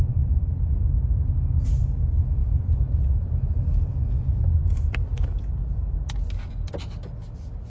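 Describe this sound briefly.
A car driving, heard from inside the cabin: a steady low rumble of engine and road noise.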